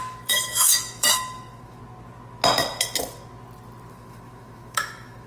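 Metal spoon knocking and scraping against a stainless steel mixing bowl as cooked penne is emptied into a baking dish, the bowl ringing after the knocks. A louder clink comes about two and a half seconds in, then a couple of light clinks as the spoon spreads the pasta in the pan.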